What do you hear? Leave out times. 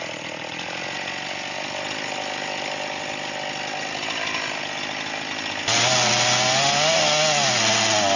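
Petrol chainsaw cutting into a green ash beam, its engine note dipping and climbing as it is throttled and loaded in the cut.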